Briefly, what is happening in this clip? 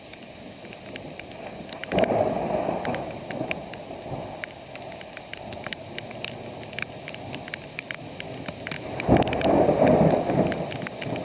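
Steady rain falling.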